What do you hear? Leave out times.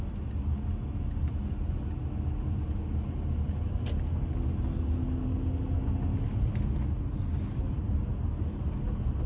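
A car being driven on a snowy winter road: the steady low rumble of its engine and tyres.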